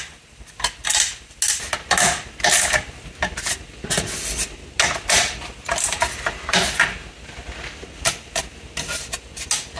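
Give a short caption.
Viscous fan clutch and plastic engine fan being handled and turned by hand while fitted.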